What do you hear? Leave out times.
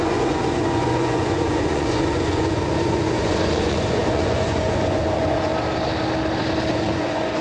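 E-flite Blade mSR micro RC helicopter in flight, its motors and rotors giving a steady whine that shifts slightly in pitch as it manoeuvres, over a constant low rumble.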